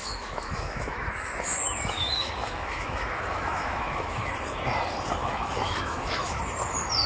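Wild birds chirping a few times, short high calls about one and a half seconds in and again near the end, over a steady low rumble on the microphone.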